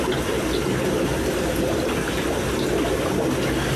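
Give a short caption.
Steady trickle of water from an aquarium's filter, with a few faint small ticks.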